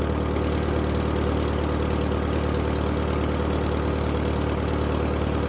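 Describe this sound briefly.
Old tractor engine running as it drives.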